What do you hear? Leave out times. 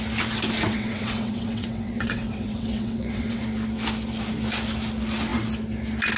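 Pliers snipping and clinking against the metal inflator canister of a deployed car side airbag as it is taken apart: many sharp clicks and clinks at irregular intervals.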